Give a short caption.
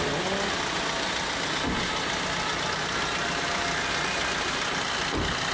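Steady low rumble of road and engine noise heard from inside a moving car.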